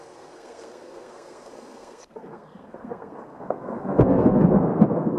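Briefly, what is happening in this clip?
Rolling thunder.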